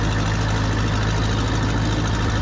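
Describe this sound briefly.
Case 450 crawler dozer's engine running loud and steady, heard from the operator's seat.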